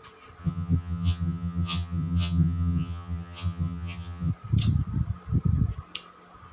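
Close-miked chewing of a mouthful of rice and cooked greens: a run of soft, low chewing sounds with a few sharp wet mouth clicks, the loudest about four and a half seconds in. A steady high tone runs underneath.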